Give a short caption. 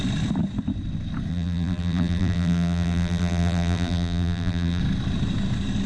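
Rotax 912 four-cylinder engine of an amphibious trike running at low taxi power, driving its pusher propeller.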